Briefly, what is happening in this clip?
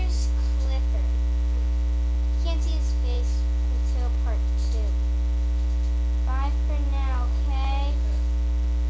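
Loud, steady electrical mains hum with a ladder of overtones, unchanging throughout, with a few faint snatches of voices now and then.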